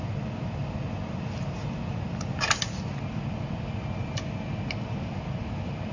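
Steady low background hum with a few faint clicks and taps of tools being handled on a workbench, the sharpest about two and a half seconds in, as the multimeter probes are put down and a soldering iron is taken up.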